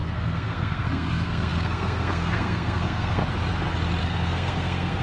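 John Deere diesel tractor engine running steadily at low revs under load as it hauls a trailer loaded with stones.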